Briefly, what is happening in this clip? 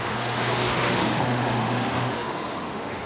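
A motor vehicle passing close by in city street traffic.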